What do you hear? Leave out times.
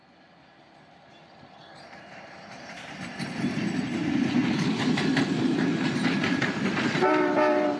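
A CN freight train led by two EMD SD75I diesel locomotives approaching and passing close by.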